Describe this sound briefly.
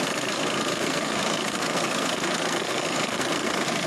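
VW Passat B6's 1.9 TDI four-cylinder turbodiesel idling steadily, heard close up under the open bonnet.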